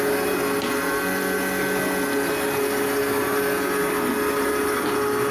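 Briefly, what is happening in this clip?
Robot vacuum cleaner running, its motor giving a steady hum.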